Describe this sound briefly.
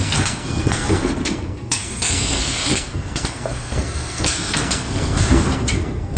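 Pneumatic automatic case erector cycling.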